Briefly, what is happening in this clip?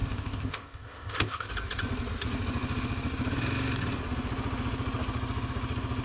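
Yamaha Raptor 700 quad's single-cylinder four-stroke engine running at steady revs under load as the quad climbs a steep sandy track.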